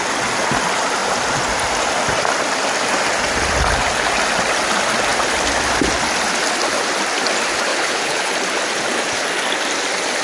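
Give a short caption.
Shallow river riffle babbling and gurgling steadily over cobbles, with a few brief sharp ticks now and then.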